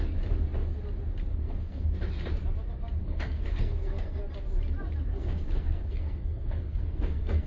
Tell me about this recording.
in tram at tallinn main station balti jaam